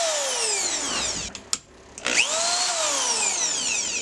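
DeWalt drill, used as an improvised lathe with a metal rod in its chuck, run in two short bursts. The motor whine falls away as it coasts down. A sharp click comes about one and a half seconds in, then the whine rises quickly to speed again and coasts down a second time.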